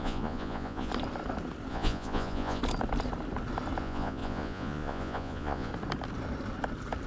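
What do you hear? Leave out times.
Orbea Occam H20 mountain bike rolling over a rough, stony trail: a steady rush of tyre noise with many irregular clicks and rattles from stones and the bike.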